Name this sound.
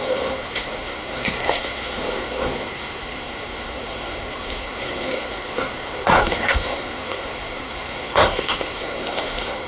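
spoon and pot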